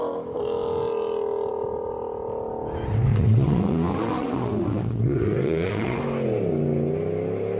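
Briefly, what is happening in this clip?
Car engines revving in quick rises and falls as vehicles drive past, in two bouts.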